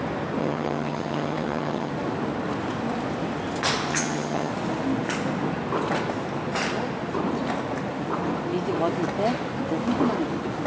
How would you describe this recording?
Screen Golf Center, Banpo-dong, numerous practitioners hitting golf, 반포동 스크린 골프 연습장, 골프공 치는 소리